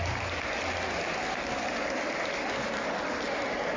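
An audience applauding in a large hall, with the band's last low note dying away about half a second in.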